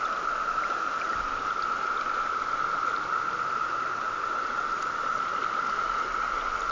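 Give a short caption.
Brood X periodical cicadas in full chorus: a loud, steady drone held at one high pitch throughout, over the rush of a stream riffle.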